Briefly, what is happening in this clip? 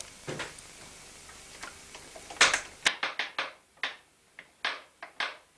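Clown automaton's mechanism clicking and knocking as it runs, lifting its arm to present a bunch of flowers. There are a couple of separate knocks.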